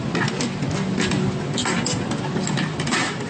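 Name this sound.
plastic toy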